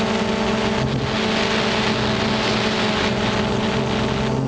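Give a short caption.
DJI Phantom 2 quadcopter's four electric motors and propellers whining steadily in flight, heard from the camera slung beneath it, with rushing wind noise on the microphone that swells and dips.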